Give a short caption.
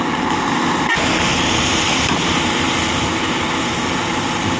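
SANY truck-mounted concrete boom pump's diesel engine running steadily to drive the pump.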